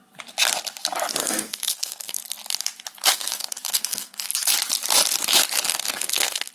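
A foil Pokémon trading-card booster pack wrapper crinkling loudly in the hands as it is worked and torn open, starting about half a second in.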